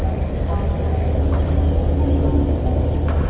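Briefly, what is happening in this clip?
Outdoor streamside noise: a steady low rumble of wind and moving water on the microphone.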